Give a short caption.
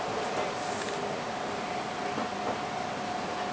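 TTC T-1 subway train running on open track, heard from inside the train: a steady whine over rumbling rail noise.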